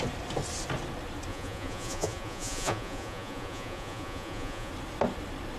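Wooden hive frames being handled and set into a Slovenian hive box: scattered light clicks and wooden knocks with a couple of brief sliding swishes, the loudest sharp knock about four and a half seconds in.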